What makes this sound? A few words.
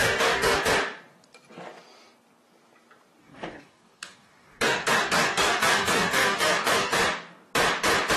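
hammer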